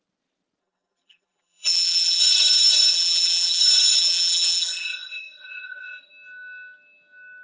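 School bell ringing loudly for about three seconds, starting about two seconds in, then cut off, leaving a tone that fades away in slow pulses.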